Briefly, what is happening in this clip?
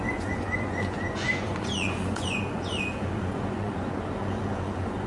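Small birds chirping: a quick run of short, even notes.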